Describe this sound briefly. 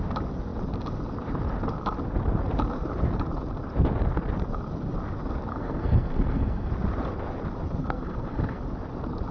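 Wind buffeting an action camera's microphone while a Cube Stereo full-suspension mountain bike descends a dry dirt singletrack. Under it are tyre rumble and frequent short knocks and rattles from the bike over bumps.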